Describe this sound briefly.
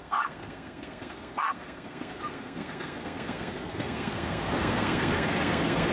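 A small dog barking at a passing freight train.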